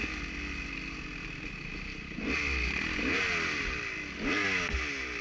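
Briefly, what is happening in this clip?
Dirt bike engine running at a steady note.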